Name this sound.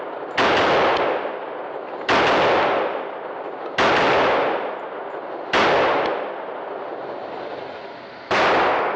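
pistol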